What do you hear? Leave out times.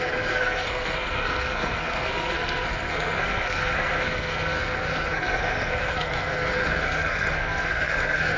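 Electric motor and gear drivetrain of a 1/10-scale Boom Racing BRX02 RC crawler whining steadily as it drives.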